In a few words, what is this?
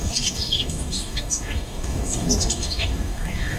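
birds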